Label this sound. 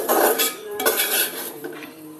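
spoon in pan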